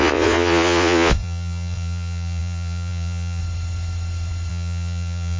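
Police radio channel between transmissions: hiss with a few clicks, cut off by a sharp click about a second in, then a steady low hum with faint steady tones.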